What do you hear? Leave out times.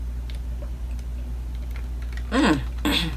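Person drinking soda from a glass: faint small gulping and swallowing clicks over a steady low hum.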